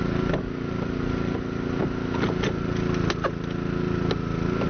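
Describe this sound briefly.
Hydraulic rescue spreader forcing a car's rear door open against the U-bolt, over the steady engine drone of the tool's power unit.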